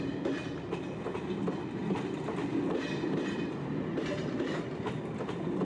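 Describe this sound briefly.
Hungarian MÁV-Start passenger coaches rolling past, their wheels clattering steadily over rail joints and points.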